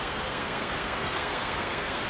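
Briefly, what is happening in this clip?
Fast-flowing, flood-swollen river water rushing steadily.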